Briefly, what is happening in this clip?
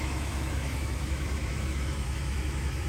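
Helicopter in flight heard from inside the cabin: a loud, steady low drone of rotor and turbine engine that does not let up.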